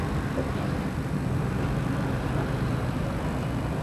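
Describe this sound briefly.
Steady low rumble of background noise with a faint hum, even throughout.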